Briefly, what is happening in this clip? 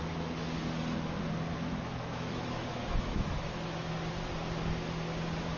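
Steady whooshing of water-damage drying equipment, air movers and dehumidifiers, running to dry out a flooded building.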